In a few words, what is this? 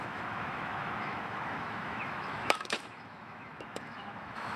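softball bat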